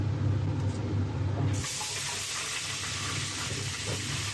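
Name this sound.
sizzling food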